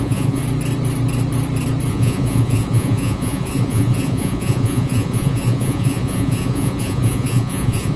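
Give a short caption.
Epilog Fusion M2 40 laser cutter raster-engraving wood: the laser head shuttles rapidly back and forth, giving a fast, even pulsing over a steady low hum.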